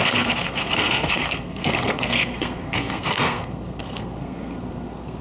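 Crinkling and rustling as a set of Faber-Castell coloured pencils is handled, with one sharp clack about three seconds in, then only faint handling noise.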